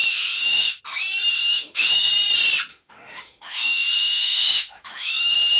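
Young piglet squealing in a series of long, loud, high screams, each about a second long with short breaks between, as it is held up by its front legs and given an injection.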